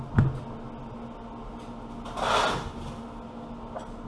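A rack of raw pork back ribs thuds once onto a wooden cutting board about half a second in, then a paper towel rustles briefly near the middle, during membrane removal from the back of the ribs.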